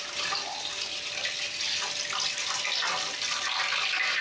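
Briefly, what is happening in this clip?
Tap water running into a stainless steel sink and splashing over an aubergine being washed by hand.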